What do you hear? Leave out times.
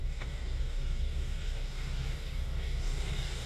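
Heavy diesel trucks idling in a low, steady rumble.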